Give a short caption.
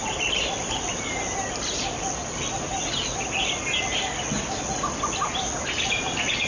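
West African tropical forest soundscape: a steady high-pitched insect trill runs underneath birds calling.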